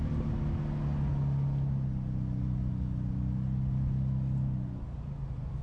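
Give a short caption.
Ford Bronco engine running at low trail speed, its pitch stepping up and down as the throttle changes.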